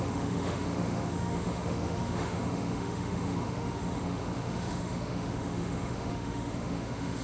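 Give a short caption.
Air-conditioner outdoor unit running.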